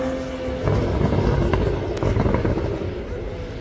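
Convertible sports car's engine and exhaust as it drives past: a steady droning note, then a louder low rumble from about a second in that fades away near the end.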